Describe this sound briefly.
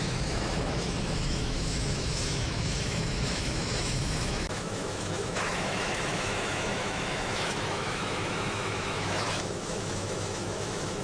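Oxy-acetylene torch flame hissing against a steel tabletop, with steam hissing off the hot spot as it is quenched with water to heat-shrink the warped metal.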